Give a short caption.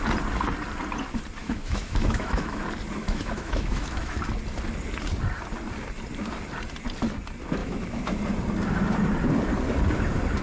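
Mountain bike rolling down a dirt singletrack: steady tyre noise with frequent small rattles and knocks from the bike over bumps and roots.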